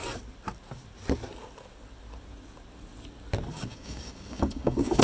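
Light knocks and taps at a wooden interior door, one about a second in and a quick run of them near the end, as the door is knocked on and pushed open.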